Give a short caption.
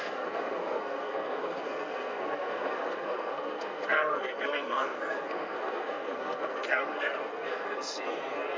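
Steady road and engine noise inside a moving car's cabin, a constant rumble with a faint steady whine.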